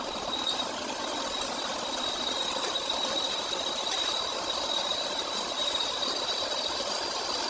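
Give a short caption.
Stick (shielded metal arc) welding on a steel chain roller: the electrode arc crackles steadily, with a thin high tone running through it.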